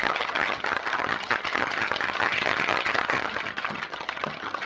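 A roomful of onlookers clapping their hands along to a man's stamping dance, a dense spread of many claps.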